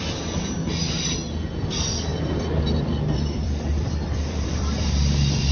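CrossCountry Voyager diesel multiple unit moving past along the platform, its underfloor diesel engines giving a steady low hum over the noise of wheels on rail. It grows louder near the end as the rear cab end comes alongside.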